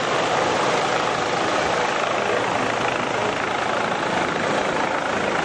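ADAC rescue helicopter's rotors and turbine running steadily as it comes in to land.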